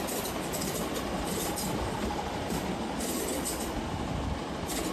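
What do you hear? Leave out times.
Northern Class 156 Super Sprinter diesel multiple unit pulling in along the platform: its diesel engines run while the wheels click over the rails.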